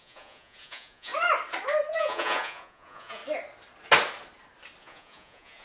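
A child's wordless voice rising and falling about one and a half seconds in, then one sharp clatter of a kitchen utensil about four seconds in, the loudest sound here.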